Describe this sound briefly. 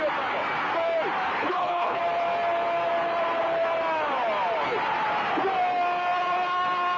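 Spanish-language football commentator's goal call: a few excited words.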